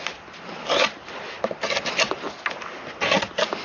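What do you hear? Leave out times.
Condor Lobo machete, a thin 1075 carbon-steel blade, carving a point on a birch branch.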